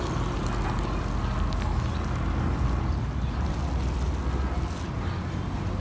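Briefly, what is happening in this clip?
Long wooden spatula stirring thick rice in a large aluminium pot.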